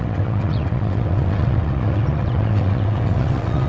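Steady low rumble of a diesel locomotive's engine running in the distance as the train approaches, with a few faint bird chirps.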